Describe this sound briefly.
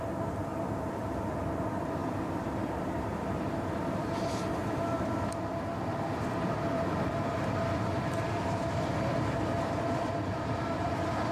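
Union Pacific diesel locomotives heading a loaded coal train approach and pass with a steady engine drone.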